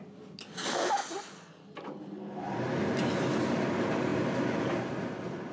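Steam iron pressing fabric: a short, loud hiss of steam about half a second in, then a longer, steady rushing hiss of steam from about two and a half seconds in, easing off near the end.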